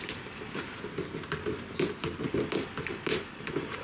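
Masking tape being peeled slowly off cartridge paper, giving faint, irregular crackles and ticks, the loudest a little after three seconds in.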